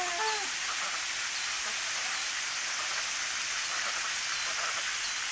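A single drawn-out animal call about a second long, right near the start, from the farmyard livestock. It wavers once partway through and then stops, leaving only a steady hiss.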